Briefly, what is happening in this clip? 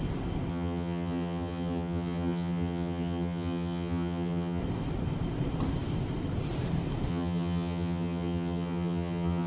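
CLM S.feed-M manual feeder with vacuum suction and the flatwork ironer line running: a steady mechanical drone with several low hum tones, and brief sharp noises now and then.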